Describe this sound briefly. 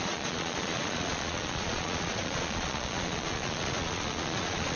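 Waterfall: water falling in a steady, even rush.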